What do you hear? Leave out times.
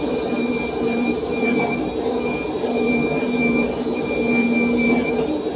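Electric cotton-wick making machine running steadily, its motor giving a constant whine over a hum.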